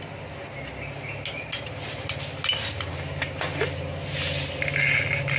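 Mustard seeds frying in hot sesame oil in a metal pan: a light sizzle with scattered sharp pops and clicks as the seeds start to splutter, over a steady low hum.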